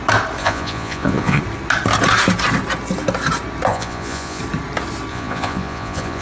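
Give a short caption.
Raw seasoned rib pieces being rubbed by hand and shifted about in a stainless steel sink.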